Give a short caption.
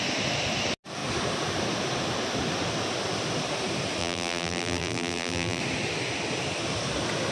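Steady rushing of a large waterfall in monsoon flood, a dense wall of falling water.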